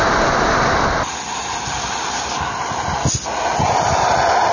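A heat gun blows steadily, then after about a second a steady hiss of pressurised beer and gas escaping in fine jets through the overheated wall of a PET beer keg as it deflates. A single light knock comes about three seconds in.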